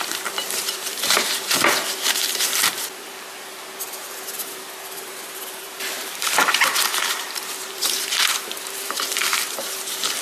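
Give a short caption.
Kitchen prep sounds: julienned Korean radish strips tossed and mixed in a glass bowl with salt and chili flakes, with scattered short clicks and taps of utensils against the glass.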